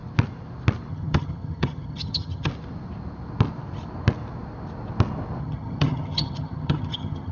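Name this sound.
basketball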